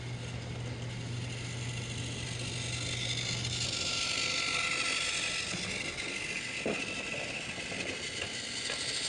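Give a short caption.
Motorized Trackmaster toy engine, Percy, whirring along plastic track.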